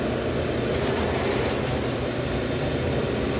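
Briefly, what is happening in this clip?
Meat band saw running steadily while lamb rib racks are fed through it and cut into chops, the blade going through rib bone.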